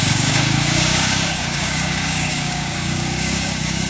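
Motorcycle engine running as the bike pulls away along a rough dirt track, getting a little quieter about one and a half seconds in.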